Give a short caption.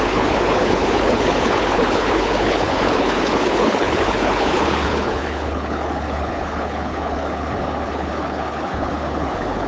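Shallow river rushing over rocks in riffles and rapids, a steady even rush of water.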